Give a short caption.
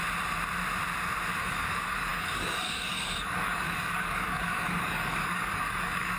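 Loud, steady rush of wind over the camera microphone during wingsuit flight.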